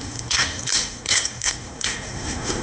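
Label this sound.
spoon stirring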